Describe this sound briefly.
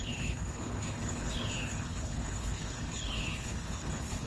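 Evening chorus of insects trilling steadily at a high, even pitch.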